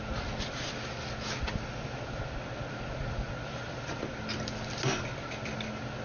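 A soap loaf being handled in a wooden wire soap cutter: light scrapes and taps as it slides along the guide, and one sharp click about five seconds in, over a steady low hum.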